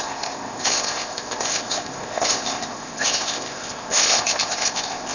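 Kick scooter and trampoline springs rattling and clanking as the scooter is bounced on a trampoline, a short metallic clatter about once a second.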